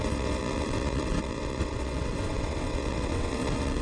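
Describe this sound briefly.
Mercury Cougar race car at speed on track, heard from inside its stripped cabin: the engine running steadily under a loud wash of wind and road noise.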